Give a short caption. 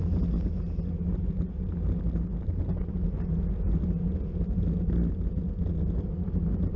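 Steady wind rush over the microphone of a camera carried on a racing bicycle at speed. It is a constant low rumble with no let-up.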